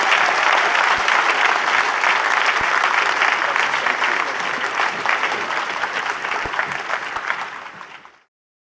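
Audience applauding, a dense patter of many hands clapping that fades away over the last couple of seconds and stops shortly before the end.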